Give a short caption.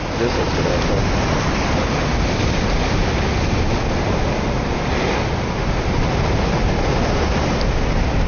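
Ocean surf breaking and washing over a flat rock shelf, rising and falling with each wave.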